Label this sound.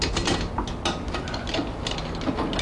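hand tools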